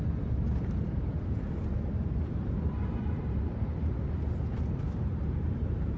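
Steady low outdoor rumble of distant city traffic.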